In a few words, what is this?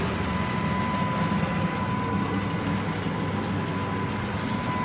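paper guillotine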